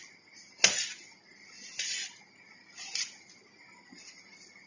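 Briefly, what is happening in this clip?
Kitchen knife cutting through watermelon and striking a stainless steel plate.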